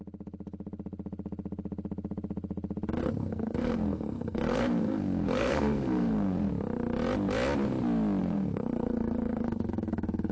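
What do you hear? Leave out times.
KTM 125 Duke's single-cylinder four-stroke engine running through a Lextek CP1 stubby aftermarket silencer.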